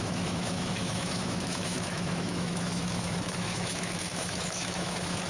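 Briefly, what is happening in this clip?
Rear-loader garbage truck's diesel engine working its packer hydraulics.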